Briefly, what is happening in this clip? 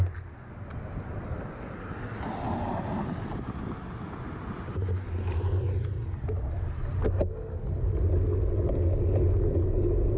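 Wind rumbling on a bike-mounted action camera's microphone while riding a road bike.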